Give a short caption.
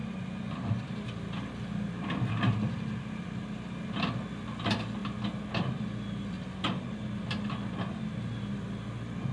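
Diesel engine of a hydraulic excavator running steadily while it digs.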